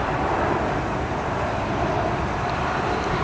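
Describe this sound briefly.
Steady roar of a twin-engine regional jet airliner flying over on its landing approach.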